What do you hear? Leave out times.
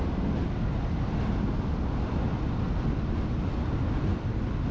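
Steady wind noise on the microphone of a car-mounted action camera, mixed with road and tyre noise from the car driving.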